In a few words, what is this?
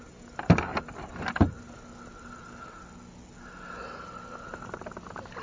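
boat knocks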